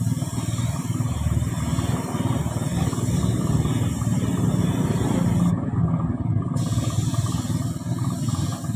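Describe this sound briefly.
Gravity-feed spray gun hissing as it sprays clear coat onto a car bumper. The hiss stops and restarts several times as the trigger is let off and pulled again, over a steady low rumble.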